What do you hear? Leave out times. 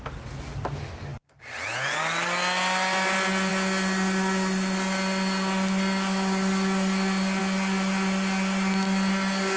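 A few handling knocks and clicks.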